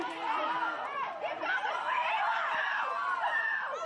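Many people yelling and chattering at once: spectators and players shouting, several high-pitched voices overlapping, loudest around the middle.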